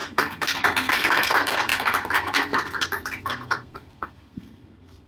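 A small group of people clapping, loudest about a second or two in and dying away after about four seconds.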